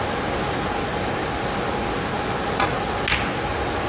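Snooker shot: the cue tip strikes the cue ball, then about half a second later the cue ball clacks into a red, the louder of the two clicks. Both come late in a hushed arena with a faint steady hum.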